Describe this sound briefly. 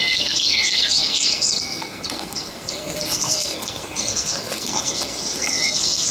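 Songbirds twittering and trilling on and off throughout.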